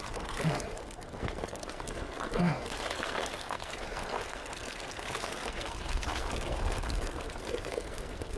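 Water pouring and trickling out through the mesh of a fishing keepnet as it is drawn up out of the water, with small splashes and the wet mesh rustling.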